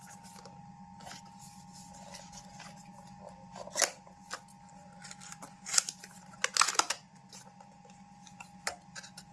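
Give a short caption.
Handling noise of a cardboard box and paper packaging being opened and a coiled microphone cable being pulled from its tray: scattered rustles, taps and clicks, with several louder snaps and scrapes, over a steady faint hum.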